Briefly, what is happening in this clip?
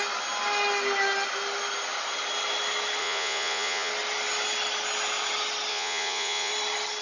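Homemade CNC router's spindle running with a steady whine as its V-bit cuts lettering into a wooden plaque, with rasping cutting noise.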